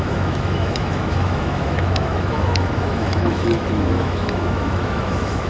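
Steady low hum of city street noise with faint, muffled voices and a few short, sharp clicks scattered through.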